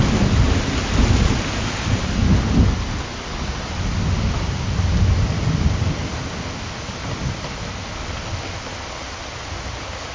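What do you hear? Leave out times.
Steady rain hissing throughout a thunderstorm.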